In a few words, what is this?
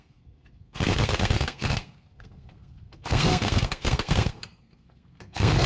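impact wrench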